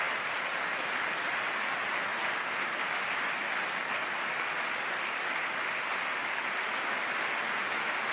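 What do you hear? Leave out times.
Sustained applause from a large standing crowd of members of Congress.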